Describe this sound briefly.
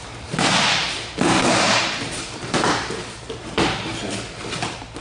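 Fairtex boxing gloves punching Top King focus mitts: sharp slaps at irregular intervals.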